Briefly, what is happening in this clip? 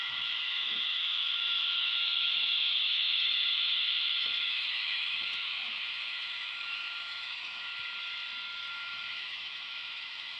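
HO-scale Walthers SD70ACe model locomotive's DCC sound decoder playing a diesel locomotive engine through its small onboard speaker.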